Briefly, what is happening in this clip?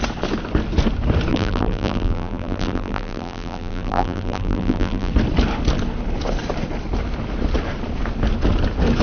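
Wind rushing over the camera microphone and the clatter of a 2023 Ibis Ripmo V2S mountain bike descending a rough dirt downhill trail, with many knocks and rattles as it goes over bumps.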